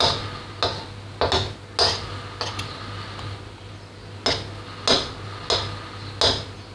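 A spoon tapping and knocking against the sides of a bowl while spreading thick homemade slime up the sides. About a dozen sharp taps come roughly every half second, with a pause of about two seconds midway.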